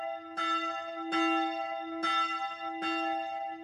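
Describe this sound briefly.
The third bell of a church peal rung on its own.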